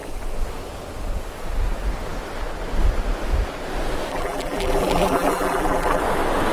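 Ocean surf breaking and washing up the beach, with wind buffeting the microphone. A wave washes in louder about five seconds in.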